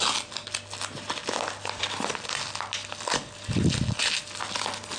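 Yellow mailer envelope being pulled and torn open by hand, its paper crinkling and crackling in short irregular snaps. There is one dull low thump a little past the middle.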